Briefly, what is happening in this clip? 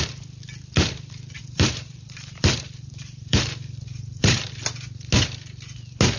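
Chopping woody scrub brush with a hand blade.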